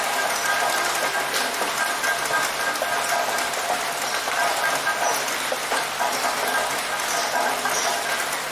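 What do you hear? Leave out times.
Steady rain falling on a hard surface: a dense hiss of drops with many small ticks and splashes.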